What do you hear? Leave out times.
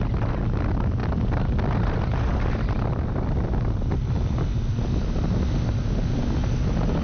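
Heavy wind rushing over the microphone of a motorcycle travelling at road speed, with the bike's engine running steadily underneath.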